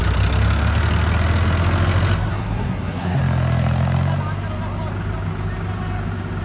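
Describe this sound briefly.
Powertrac tractor's diesel engine revving hard under load as the tractor strains in deep mud.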